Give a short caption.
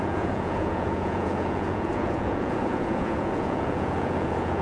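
KiHa 75 diesel railcar running steadily between stations, heard from inside the car: an even drone of its diesel engine and running gear with wheel-on-rail noise, holding level throughout.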